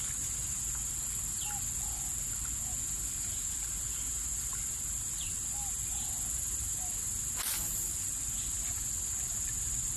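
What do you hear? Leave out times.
Steady high-pitched insect chorus.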